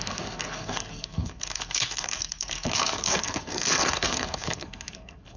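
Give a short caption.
Foil wrapper of a Yu-Gi-Oh booster pack being torn open and crinkled in the hands.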